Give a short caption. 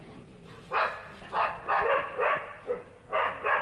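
Dogs barking at a cow in short, sharp barks, about twenty of them in quick clusters.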